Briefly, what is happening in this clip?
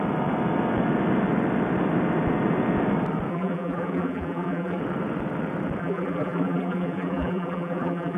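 A paramotor trike's two-stroke engine and propeller run steadily, with wind rush.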